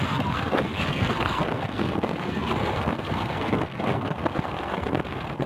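Strong typhoon wind buffeting the phone's microphone: a loud, rough, fluttering rush that rises and falls in gusts.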